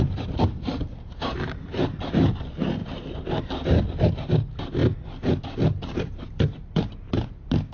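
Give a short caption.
An ice scraper scraping a glaze of freezing-rain ice off a car windshield in quick, repeated strokes.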